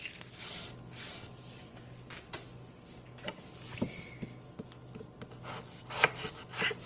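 Knife peeling and cutting a small onion on a wooden cutting board: soft rustling and scraping of the skin, with scattered taps of the blade on the board.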